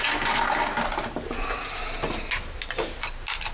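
Handling noise: light rustling and scattered small clicks, with a few sharper clicks in the second half, as the camera is picked up and turned around.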